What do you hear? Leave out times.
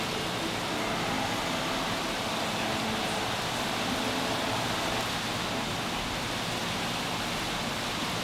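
Steady background hiss and rumble with no distinct events.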